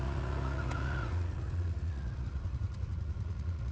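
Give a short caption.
Can-Am Outlander 1000 XMR ATV's V-twin engine running hard in mud.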